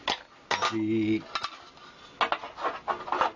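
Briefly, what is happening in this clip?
Metal clinking and knocking as a flat metal straightedge is set against the sander's drive pulleys and moved to check that they are parallel: a series of sharp clinks with short ringing.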